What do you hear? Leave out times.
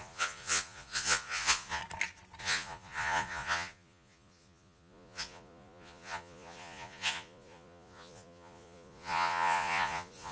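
Raw lobster tail shell being cracked and pried apart by hand: a long run of sharp cracks, snaps and crunches.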